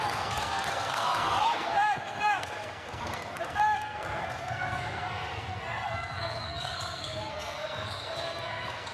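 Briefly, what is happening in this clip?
Basketball game in a large gym: a basketball bouncing on the hardwood court, with indistinct voices and shouts from players and spectators echoing through the hall.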